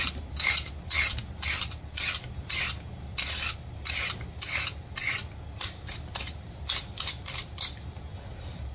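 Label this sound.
vegetable peeler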